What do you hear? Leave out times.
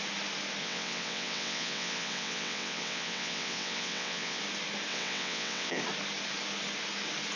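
Water boiling hard in a wide steel pan on an electric hob.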